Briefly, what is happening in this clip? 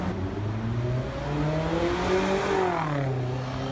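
A 2018 Toyota Avanza's engine through an aftermarket catback exhaust with dual exits, revving and accelerating: the exhaust note climbs in pitch and drops back several times.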